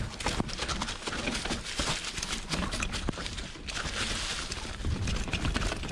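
2020 Specialized Pitch mountain bike riding fast downhill over dry leaves and stones: tyres crunching and hissing through the leaf litter, with a rapid run of rattling knocks and clatters from the bike, over a low rumble.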